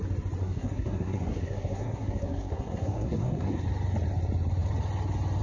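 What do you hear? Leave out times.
A vehicle engine running steadily as it travels along a dirt track, heard as a constant low rumble.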